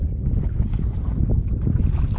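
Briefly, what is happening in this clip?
Wind buffeting the microphone, a steady low rumble that gusts up and down.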